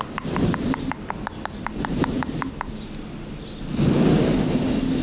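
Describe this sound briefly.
Makeup brush bristles rubbed and swept across a foam-covered microphone in close-up mic scratching.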